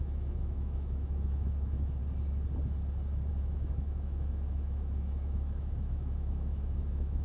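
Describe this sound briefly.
A car driving, with steady low road and engine rumble.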